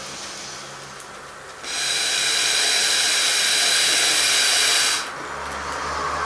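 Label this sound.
air hiss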